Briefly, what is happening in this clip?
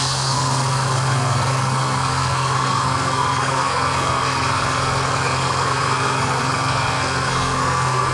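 MX2 aerobatic plane's piston engine and propeller running, heard on board as a loud, steady drone with rushing air.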